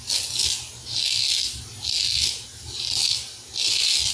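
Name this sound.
safety razor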